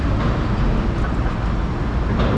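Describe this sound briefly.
City street ambience: a steady rumble of road traffic, with passers-by talking now and then.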